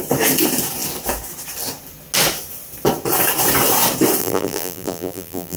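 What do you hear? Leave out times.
Cardboard gift box and its ribbon being handled: irregular taps and knocks on the card.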